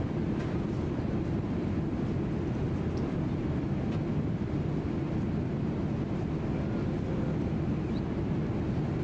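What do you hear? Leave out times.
Steady low cabin noise of a Boeing 777-300ER in flight, the constant rumble of engines and airflow through the fuselage.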